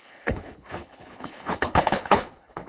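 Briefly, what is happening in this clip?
Scissors cutting open a cardboard box: an irregular run of sharp snips and crunches of cardboard, with the box knocking and scraping as it is worked.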